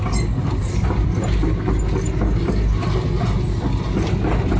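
Mini excavator's diesel engine running steadily, heard from inside the cab, with scattered light clicks and rattles over it.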